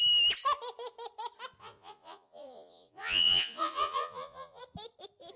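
A baby laughing hard: two high-pitched squeals, one at the start and one about three seconds in, each followed by a quick run of short laughs, about five a second.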